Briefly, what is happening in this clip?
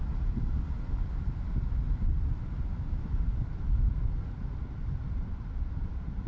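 Steady low rumble of a car driving along a road, heard from inside the moving vehicle.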